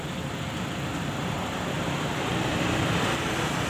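Road traffic on a busy street, with a vehicle engine hum growing louder in the second half.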